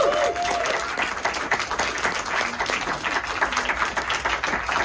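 Audience applauding, a dense patter of many hands clapping, with a long held voice ringing out over the first second.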